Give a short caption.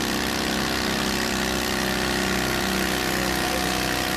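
A modified Super Stock garden tractor's engine running under load as it pulls a weight-transfer sled, a steady multi-tone engine sound.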